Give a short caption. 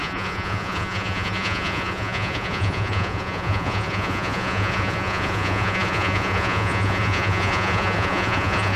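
1949 Caterpillar D2 crawler's four-cylinder diesel engine running steadily under way, running as it should. It grows louder over the first two-thirds as the crawler comes closer.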